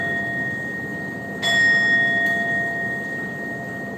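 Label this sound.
bowl bell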